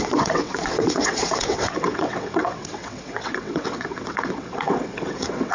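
Alaskan malamute chewing a small dog treat: irregular soft crunches and wet mouth clicks.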